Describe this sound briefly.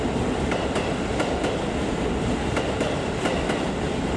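Keisei 3000-series electric train pulling into the station. A steady rumble runs with wheels clacking over the points and rail joints.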